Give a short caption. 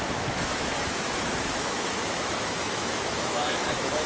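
Rushing floodwater from an overflowing river, a steady, even rush of flowing water.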